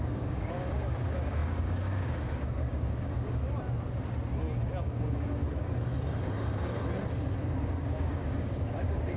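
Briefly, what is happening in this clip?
A pack of dirt late model race cars with GM 602 crate V8 engines running around the track at pace speed. The engines make a steady drone whose pitch rises and falls as the cars pass.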